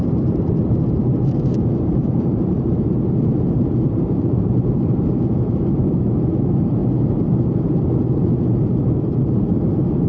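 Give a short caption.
Steady jet airliner cabin noise in flight: an even, loud rumble of the engines and rushing air, heard from a seat beside the wing.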